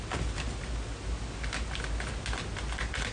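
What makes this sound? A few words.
sponge dabbing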